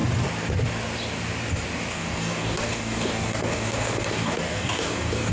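Scattered light clicks and taps of a motorcycle's chrome headlight shell and its mounting hardware being handled and fitted by hand, more frequent in the second half, over a low steady hum.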